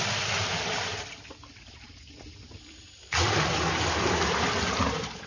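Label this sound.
water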